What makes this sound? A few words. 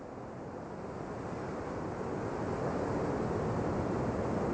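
river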